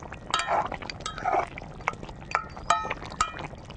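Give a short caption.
A spatula stirring thick chicken curry in a metal kadai to mix in garam masala paste. It gives repeated sharp, ringing clinks against the side of the pan, irregularly spaced, with wet squelching of the gravy between them.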